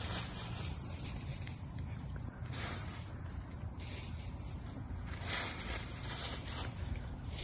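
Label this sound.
insects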